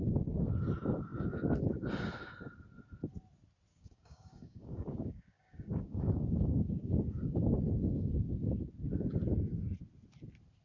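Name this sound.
wind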